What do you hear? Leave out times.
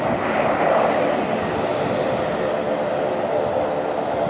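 Jet aircraft engines at an airport.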